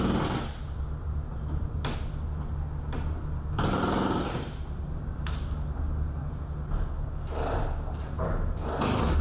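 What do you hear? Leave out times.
Steady low mechanical hum inside an empty refrigerated trailer, broken by a series of loud, noisy bursts.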